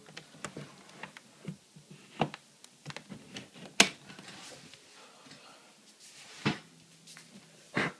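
Scattered light clicks and knocks of small makeup items and their plastic storage being handled, the sharpest a little before halfway, with two more near the end.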